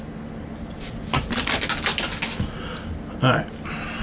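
A quick run of sharp clicks and taps, about a second and a half long, from thick trading cards being handled and shuffled in gloved hands.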